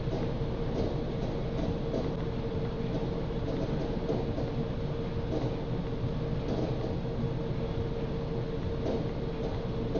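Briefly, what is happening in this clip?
Seaweed-processing conveyor machinery running, with a steady hum, a constant rattle and scattered sharp clicks as dried laver flakes are carried along stainless-steel trays and belts.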